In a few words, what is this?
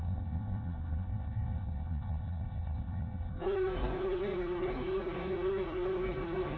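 train horn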